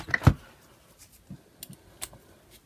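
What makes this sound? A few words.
drill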